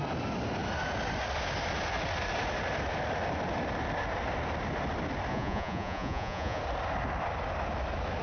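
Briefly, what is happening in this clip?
An airliner's engines running loud and steady.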